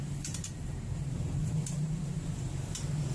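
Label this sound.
songbird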